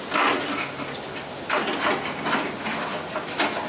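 A sharp click about a third of a second in, then a few faint clicks and knocks, from a hand working the blade-height controls at the front of a WEN 3720 table saw to raise the blade.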